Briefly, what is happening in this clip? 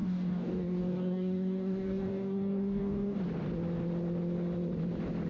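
Benelli 600i's four-cylinder engine pulling under acceleration.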